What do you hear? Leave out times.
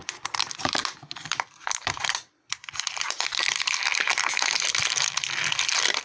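Plastic wrapper on a toy capsule bottle crinkling as fingers pick at its stubborn tear strip.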